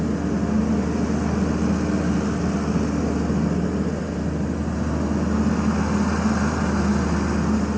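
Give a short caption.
XCMG XE55DA midi excavator's diesel engine running steadily, its note swelling a couple of times as the hydraulics work.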